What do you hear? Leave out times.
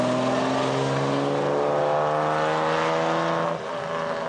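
Engines of open 1950s sports racing cars pulling away one after another. Each revs up through the gears, the note climbing and dropping back at every upshift.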